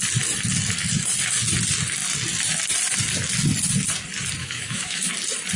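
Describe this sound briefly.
Corn paniyaram frying in ghee in a paniyaram pan: a steady soft sizzle with fine crackling, over a low uneven rumble.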